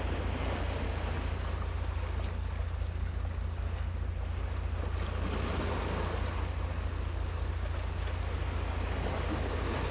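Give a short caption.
Sea waves washing, swelling and easing in a few surges, over a steady low rumble of wind on the microphone.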